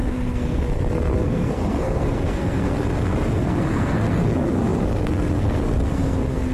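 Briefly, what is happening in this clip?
Kawasaki ZZR 1400's inline-four engine under way, its pitch climbing and falling again and again as the rider accelerates, shifts and eases off, over a steady rush of wind noise.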